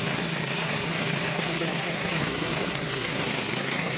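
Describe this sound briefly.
MechMaxx SM-26 portable band sawmill running steadily at full throttle as its blade makes a slow cut through a log.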